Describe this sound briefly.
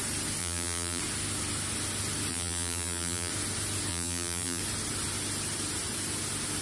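Steady machinery noise of a running automatic bag-packing line: an even hiss over a constant low motor hum, with two faint knocks along the way.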